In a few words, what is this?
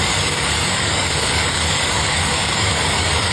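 jet engine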